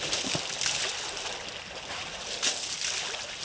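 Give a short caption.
African elephants wading and drinking in a shallow waterhole: water splashing and sloshing around their legs and trunks, with irregular bursts.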